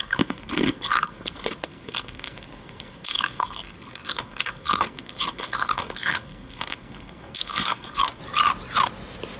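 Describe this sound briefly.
Ice being bitten and chewed close to the microphone.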